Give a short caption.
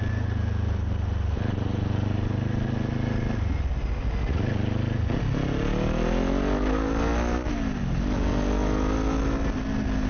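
Motorcycle engine under way, its pitch climbing as it revs up and dropping sharply several times.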